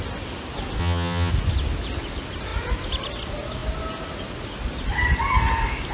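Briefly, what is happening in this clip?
Ducklings peeping faintly: a few scattered soft calls.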